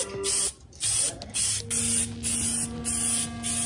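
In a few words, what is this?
spray can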